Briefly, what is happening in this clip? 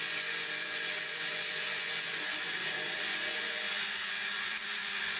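Milling machine running steadily, its 6 mm four-flute end mill cutting a slot through steel plate from hole to hole.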